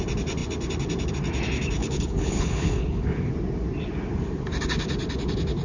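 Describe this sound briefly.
Graphite pencil held slanted almost flat and rubbed across paper in shading strokes: a faint, steady scratching that pauses briefly a few times.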